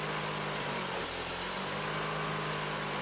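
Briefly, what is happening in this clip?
Riding lawn mower engine running at wide-open throttle and surging.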